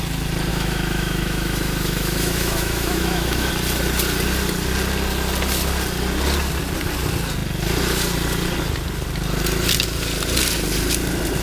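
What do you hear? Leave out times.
TAO Motor youth ATV's engine running steadily under way over rough ground.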